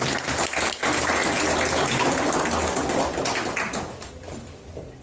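Audience applauding, fading out over the last couple of seconds.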